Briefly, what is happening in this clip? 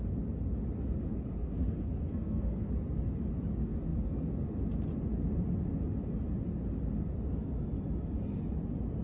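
Cabin noise of an Airbus A320 with CFM56-5B engines during the final descent and landing: a steady, loud low rumble of engines and airflow.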